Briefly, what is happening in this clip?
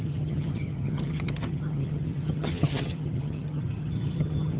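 Supermarket shopping cart rolling with a low rumble and a few sharp knocks.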